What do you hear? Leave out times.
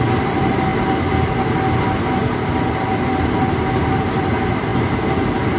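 Graphite pencil shading on drawing paper, faint scratchy strokes, over a steady mechanical hum with a constant tone in it.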